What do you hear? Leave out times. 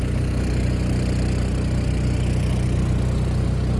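Fire trucks' diesel engines running steadily and working their water pumps, with the hiss of the water cannon jets spraying.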